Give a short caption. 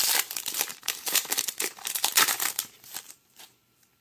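Foil wrapper of a 2017 Topps Update Series trading-card pack being torn open and crinkled by hand as the cards are pulled out.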